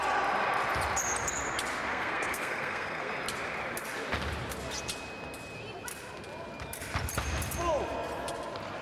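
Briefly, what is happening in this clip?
A fencing bout in a large hall: footsteps and stamps thump on the wooden floor, and sharp clicks of blades meet through the exchanges. Voices and shouts come in several short bursts, echoing in the hall.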